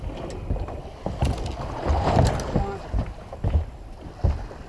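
Irregular knocks and thumps on a small fishing boat, the loudest about halfway through, over a steady low rumble.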